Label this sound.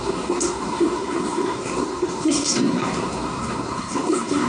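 water tap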